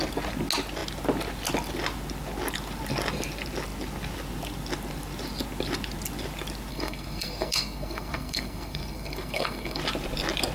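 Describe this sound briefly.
Close-miked mouth sounds of two people eating amala and ogbono soup with meat by hand: chewing and biting with sharp, irregular clicks and smacks, a few of them much louder.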